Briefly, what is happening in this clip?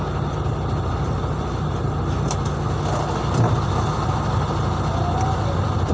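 Truck engine running steadily with road noise, heard from inside the cab while driving.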